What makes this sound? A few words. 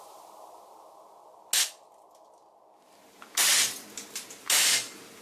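airsoft gun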